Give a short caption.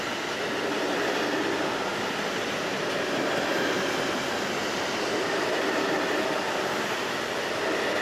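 SNCF BB 27000 electric locomotive hauling a rail-motorway freight train of semi-trailers on low-floor wagons past the track side.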